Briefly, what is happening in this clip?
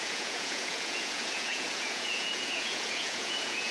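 Steady rushing, stream-like background noise.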